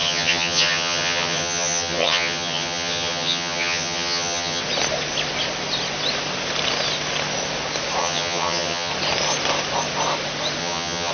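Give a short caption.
Wild birds chirping and calling now and then, short high chirps scattered throughout, over a steady outdoor hiss and a faint low hum.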